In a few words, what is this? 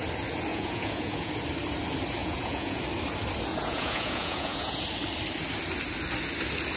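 waterfall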